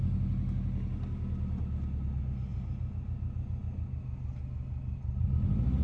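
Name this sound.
car engine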